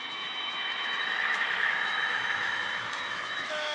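Class 88 diesel-mode locomotive sound from a DCC sound decoder in a model Euro Dual locomotive, played through the model's onboard speaker as it runs towards the camera: steady engine noise with a high whine over it, growing louder. A new set of steady tones joins near the end.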